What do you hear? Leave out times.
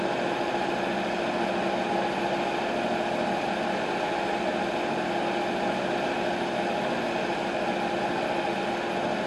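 TimberKing 1220 bandsaw mill's engine idling steadily, with a constant hum and no change in speed, while the blade is not cutting.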